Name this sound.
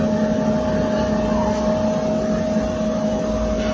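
hum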